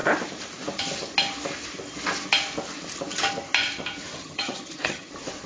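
Wooden spoon stirring and scraping around an unglazed clay pot, in repeated strokes about once or twice a second, over a steady sizzle of sliced shallots, chilli and curry leaves frying in oil.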